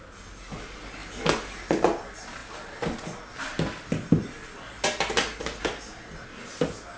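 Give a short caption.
Hands handling a card box's cardboard outer sleeve and metal tin: scattered rustles, scrapes and light knocks of cardboard and tin.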